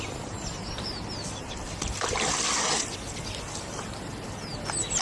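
Water splashing and trickling as an elephant's trunk dips and draws from a pool, in two short bouts, about two seconds in and again near the end. Small birds chirp a few times in the background.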